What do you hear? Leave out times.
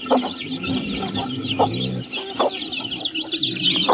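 A brood of chicks peeping in a constant high chorus while the hens give short clucks, as the flock feeds on scattered grain.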